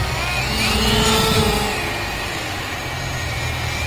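A radio-controlled plane's motor and propeller whine overhead, rising and then falling in pitch in the first couple of seconds before fading, over a steady low hum.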